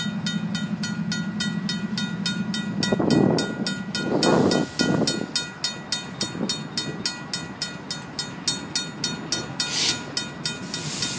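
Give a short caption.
A RACO mechanical crossing bell ringing with rapid, evenly spaced strikes while the crossing signals flash, over a low steady drone.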